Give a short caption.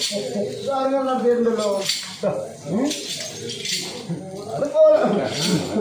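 People talking, several voices in turns with short pauses; the talk is the main sound.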